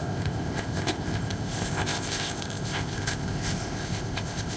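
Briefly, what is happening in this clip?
Packaging being handled: a foam wrap rustling and a metal mounting bracket lightly clicking against the packaging tray.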